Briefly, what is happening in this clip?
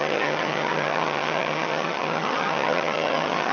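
Steady hum of a small engine running, under the murmur of a crowd's voices.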